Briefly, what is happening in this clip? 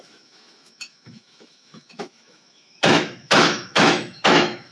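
Hammer blows on a block of wood held against a wooden door frame, knocking the frame loose from the wall opening.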